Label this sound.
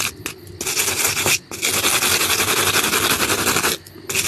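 concrete float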